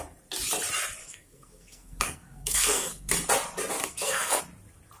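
A metal ladle stirring a watery vegetable stew in an aluminium pot: a run of about eight scraping, clinking strokes against the pot's sides, with the liquid sloshing.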